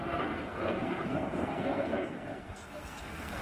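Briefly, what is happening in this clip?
Jet noise from a MiG-29 fighter's twin engines during a flying display.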